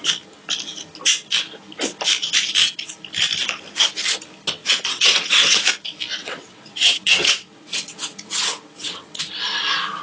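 Small carving knife scraping and cutting bark off an Italian cypress (Cupressus sempervirens) trunk in quick, irregular strokes. The bark is being stripped along a line to extend the shari (deadwood).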